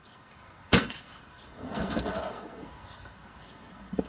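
Plastic wheeled trash bin: a single sharp slam about a second in, as its lid drops shut. It is followed by a short rumble of its wheels on the concrete as it is tipped and rolled, and a light knock near the end.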